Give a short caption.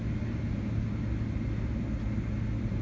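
Boeing 777-200LR's GE90 turbofan engines running at idle thrust while taxiing, heard inside the cabin as a steady low drone with a faint high whine over it.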